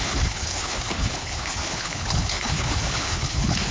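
Wind buffeting the microphone in uneven gusts, over a steady hiss of small waves lapping at the shore.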